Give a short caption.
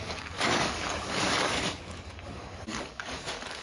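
Plastic sacks of rice being handled and lifted: several short bursts of rustling and bumping.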